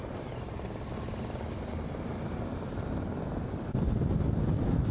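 Motorcycle engines running steadily at riding speed, with a sudden step up in loudness and low rumble about four seconds in.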